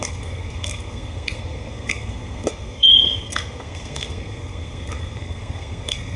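Someone chewing and crunching chunks of dry starch, with soft crunches coming about every half second to second. One louder, sharp crunch with a brief high squeak comes about three seconds in.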